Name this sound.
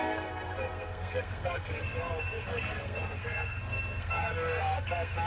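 locomotive horn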